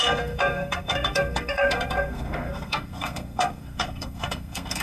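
A string of irregular light metallic clicks and clinks as an oxygen sensor is threaded by hand into the bung of an exhaust header; the first clinks, just after the start, ring briefly.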